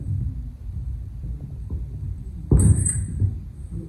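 Feet thudding and stamping on a wooden hall floor during steel sword sparring, with a sharp clash of steel rapier and smallsword blades ringing briefly about three seconds in.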